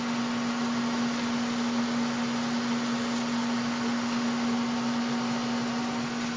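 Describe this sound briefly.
Steady electric machine hum with one strong low tone and fainter overtones, from machinery left running in the machine shop while the workpiece is flipped in the chuck.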